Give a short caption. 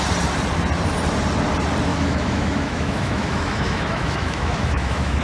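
Street traffic with a large vehicle's engine running close by, a steady deep hum.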